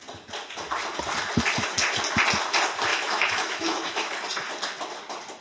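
Audience applauding, swelling about half a second in and dying away near the end.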